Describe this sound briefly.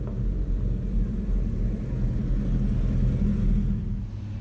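Engines of classic cars driving past one after another.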